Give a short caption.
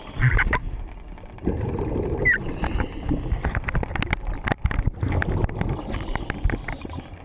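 Diver breathing underwater on air fed from a surface compressor.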